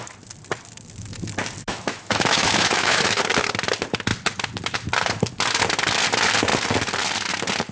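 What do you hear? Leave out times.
Strings of firecrackers going off inside a burning ceremonial boat pyre.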